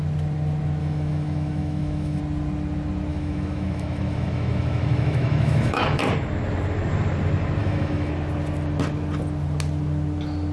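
Small pliers working a leather cord through a punched hole in a leather earring piece: two sharp clicks close together about halfway through and a few lighter ticks later. A steady low mechanical hum runs underneath.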